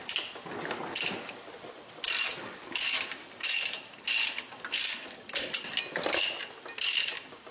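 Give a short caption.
Metal clinks, knocks and scrapes of a brake caliper and hand tools being worked, including a C-clamp being wound against the old pad to push the caliper piston back.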